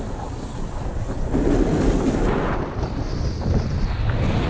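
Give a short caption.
Wind buffeting the microphone of an action camera moving fast downhill, a constant low rumble.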